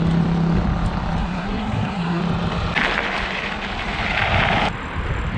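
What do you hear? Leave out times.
A small motorcycle pulling away ahead.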